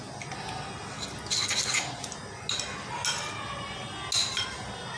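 Metal spoon stirring a thick paste in a small ceramic bowl, with a soft scraping and several sharp clinks of spoon against bowl, the loudest about four seconds in.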